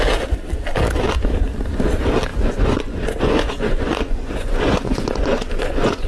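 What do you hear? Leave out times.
Crunching of a frozen mixed-berry ice block coated in matcha powder as it is bitten and chewed: a dense, continuous run of sharp cracks and crackles.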